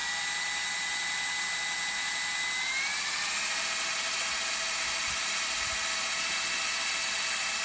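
Cordless drill motor whining steadily as it spins a bent coat-hanger stirrer through thick latex paint. The pitch steps up about two and a half seconds in as the drill speeds up, and climbs again near the end.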